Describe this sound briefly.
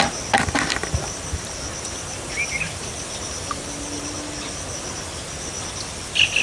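Outdoor insect chorus as a steady high hum.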